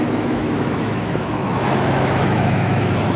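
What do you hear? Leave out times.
Road traffic.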